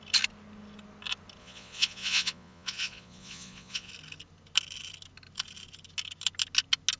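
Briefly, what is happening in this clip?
Hands handling and fitting together acrylic plate parts and O-rings: irregular light clicks, taps and small scrapes, some in quick clusters, over a faint low hum.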